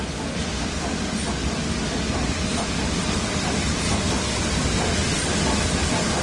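LNER Peppercorn A1 Pacific steam locomotive Tornado running slowly into the platform with its train, a steady hiss of steam that grows louder as it draws near.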